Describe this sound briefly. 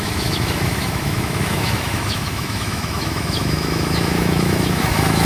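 Motorcycle engines idling and road traffic running steadily.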